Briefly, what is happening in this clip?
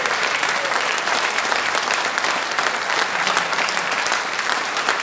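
Steady applause from a large concert audience, with the band members on stage clapping too: a dense, even patter of many hands.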